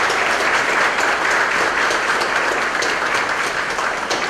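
Audience applauding: a dense, steady patter of many hands clapping, the claps thinning slightly near the end.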